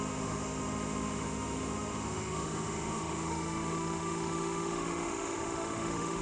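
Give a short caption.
Car engine heard from inside the cabin, pulling steadily with its pitch slowly rising.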